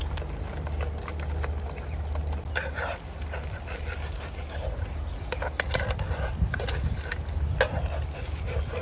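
A metal spatula scraping and clinking against a nonstick frying pan as it slides under a fried egg, with a few sharp clicks among the scrapes, over a steady low hum.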